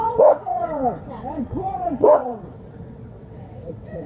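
A dog barking twice, loudly, about two seconds apart, with shorter rising-and-falling yelping calls in between.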